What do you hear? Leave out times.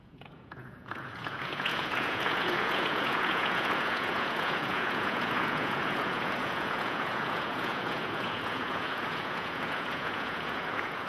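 Congregation applauding.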